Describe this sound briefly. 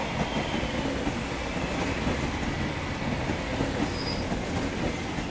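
A train running on rails.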